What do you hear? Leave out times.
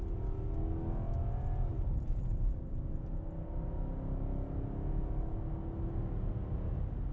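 Nissan SUV's V8 engine and road noise heard from inside the cabin while driving, with a steady low rumble.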